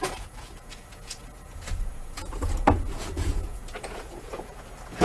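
Cardboard product boxes being handled and moved on a table: a few sharp taps and knocks with soft rubbing and shuffling between, the loudest knock about five seconds in.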